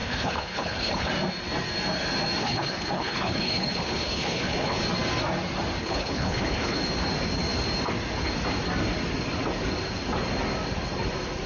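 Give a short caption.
Steam train drawing into a station and its carriages rolling slowly past close by: wheels knocking over the rail joints with a thin steady squeal, growing louder as the train nears.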